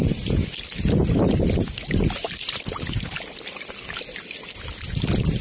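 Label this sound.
fish splashing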